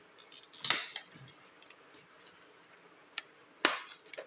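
Plastic packaging crinkling and crackling as hands work a courier mailer bag and a clear plastic blister pack open. There are scattered sharp crackles, the loudest about a second in and just before four seconds.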